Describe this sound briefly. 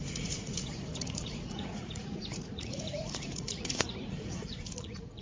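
Small fish and shrimp splashing in a shallow metal basin of water, with dripping and sloshing.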